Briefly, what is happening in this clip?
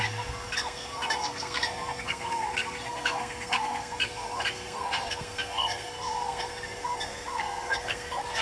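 A steady chorus of wild animal calls at a waterhole.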